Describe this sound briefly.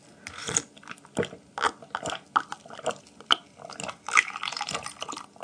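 A person drinking green tea from a glass mug close to the microphone, swallowing in an irregular series of wet gulps and clicks.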